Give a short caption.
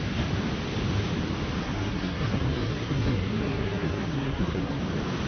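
Ocean waves breaking and washing against jetty rocks in a continuous surf wash, with wind noise on the microphone.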